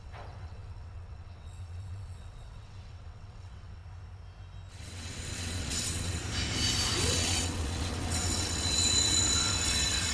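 A freight train running low and steady at a distance. About four and a half seconds in, a much louder freight train passing close comes in: rolling wheel-and-rail noise with high-pitched wheel squeal.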